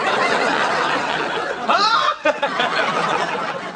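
Studio audience laughing, with a single high whoop about halfway through.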